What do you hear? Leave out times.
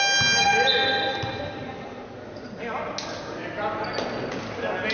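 Basketball game in an echoing sports hall.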